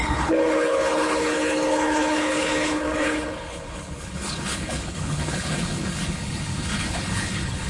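CSX freight locomotive horn sounding a multi-note chord as the coal train passes, cutting off about three and a half seconds in. After that comes the low rumble and wheel clatter of coal hopper cars rolling by.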